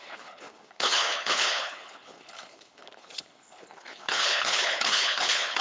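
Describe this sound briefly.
Shots from a Smith & Wesson Model 610 10mm revolver in a string of fire.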